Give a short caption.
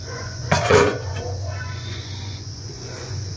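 Glass pot lid with a metal rim being set onto a cooking pot of layered biryani, covering it to steam.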